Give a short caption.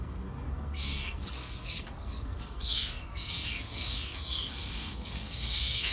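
Garden birds chirping again and again in short bursts, with a low rumble underneath.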